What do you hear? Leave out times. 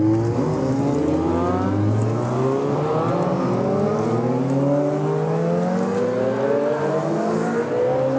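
Several classic racing sidecar outfits accelerating away one after another, their engines revving up through the gears in overlapping rising runs that drop back at each gear change.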